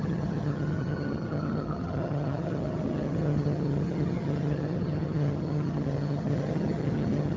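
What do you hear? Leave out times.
Steady low rumbling din of a large indoor amusement park hall, with faint distant voices rising and falling over it.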